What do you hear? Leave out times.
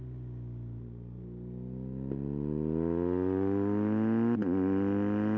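2020 BMW R 1250 GS boxer twin through an SC Project titanium slip-on exhaust with its dB-killer fitted, heard from the rider's seat at speed. The revs climb hard through the gears, the pitch dropping suddenly at each upshift.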